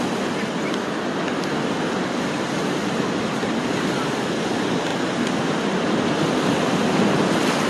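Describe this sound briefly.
Sea waves surging and washing against shore rocks in a steady rush of surf.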